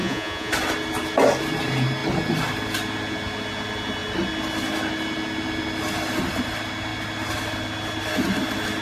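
Cutter knife slicing through a Styrodur (extruded polystyrene foam) board, a few faint scraping creaks, with one sharp knock about one and a half seconds in, over a steady electrical hum.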